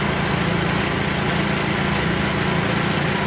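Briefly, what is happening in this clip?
Small single-cylinder-class diesel engine of a mobile concrete mixer running steadily at constant speed, turning the drum.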